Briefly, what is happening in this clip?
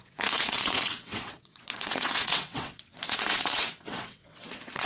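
Hands squeezing and kneading a thick crunchy slime studded with small beads.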